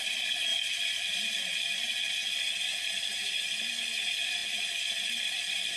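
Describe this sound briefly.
Steady hiss of water spraying from an outdoor spigot, heard through a screen's speaker.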